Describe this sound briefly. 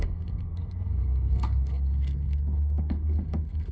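A bunch of keys jangling and clicking in a hand, in scattered sharp clinks, over a steady low rumble.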